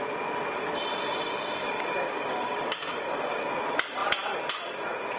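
Steady hiss of rice simmering in a steel pot, with a few sharp knocks, most of them between two and a half and four and a half seconds in.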